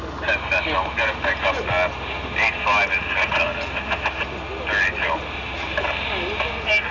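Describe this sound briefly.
Indistinct talking from people at the scene, no words clear, with scattered clicks and knocks.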